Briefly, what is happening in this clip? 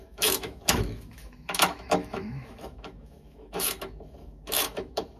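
Small Wera ratchet clicking as the burner-door nuts are tightened.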